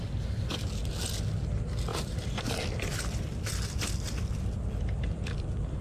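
Irregular crunching and rustling in grass and dry leaves, a scattered string of short crisp clicks, from a landed peacock bass on the lawn and the angler moving over it. Under it runs a steady low rumble.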